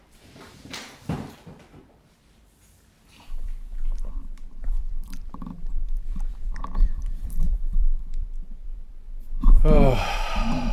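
A steady low hum comes in about three and a half seconds in, with scattered soft clicks and knocks over it; near the end a person's voice makes a short sound that falls in pitch.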